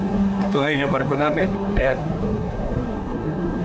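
A steady low mechanical hum with wind rumbling on the microphone, under a man's brief speech in the first half.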